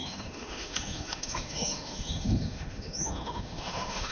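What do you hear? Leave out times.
Gray langurs calling.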